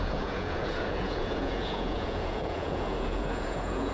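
Diesel train standing at a platform with its engine idling: a steady low hum under an even mechanical rumble.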